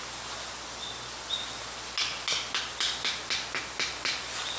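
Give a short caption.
A stake being hammered into the ground with a short hand tool while a tarp shelter is pitched.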